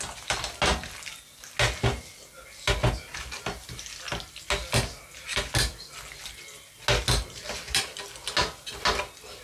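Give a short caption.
Sliced pork belly being mixed by gloved hands in its marinade in a metal pan, with irregular soft clicks and knocks of the meat and a spoon against the metal.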